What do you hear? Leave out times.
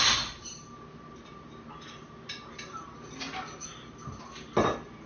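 Kitchen utensils and dishes being handled.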